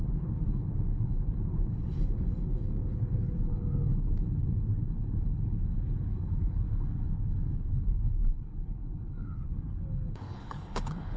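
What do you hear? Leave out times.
Cabin road noise of an electric Peugeot e-2008 on the move: a steady low rumble of tyres on the road, with no engine sound.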